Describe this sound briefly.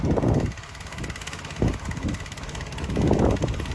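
Air compressor running with a steady low hum as it pumps up a tire, with a few short gusts of wind buffeting the microphone.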